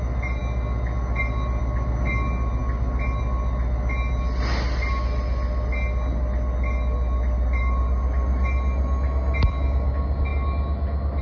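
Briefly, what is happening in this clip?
Amtrak F40PH diesel locomotive's EMD 645 two-stroke V16 engine running steadily as the locomotive creeps along the track, its bell ringing in a steady, even rhythm.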